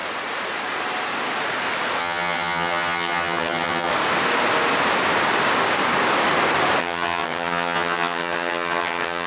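Steady rushing of water cascading down a fountain wall, growing louder throughout.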